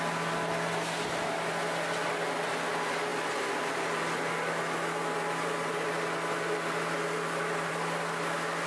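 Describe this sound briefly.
Steady mechanical drone of body-shop machinery running, a constant low hum with a broad hiss over it.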